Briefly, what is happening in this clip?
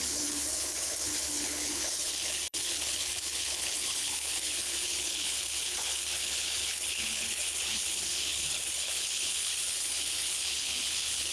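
Marinated fish steaks shallow-frying in hot oil in a pan, a steady crackling sizzle.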